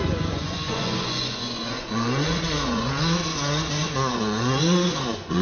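Enduro dirt bike engine revving up and down over and over, its pitch rising and falling several times, then climbing sharply near the end.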